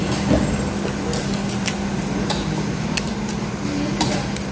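Background room tone: a steady low hum with a few faint, scattered clicks.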